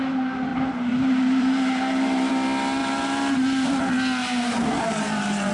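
Lada 2101 hillclimb race car's 1.6-litre naturally aspirated four-cylinder engine running hard at high revs as the car approaches at speed. The steady, high engine note dips slightly about three-quarters of the way through.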